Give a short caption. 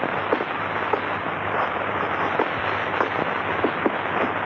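Loud, steady crackling hiss with many irregular small pops over a low hum.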